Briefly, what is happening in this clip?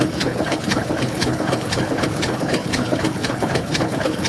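Burrell Gold Medal steam tractor running, its motion work and valve gear giving a fast, even mechanical clatter.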